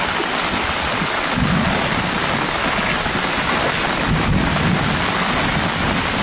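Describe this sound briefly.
Heavy rain falling steadily on a flooded village street.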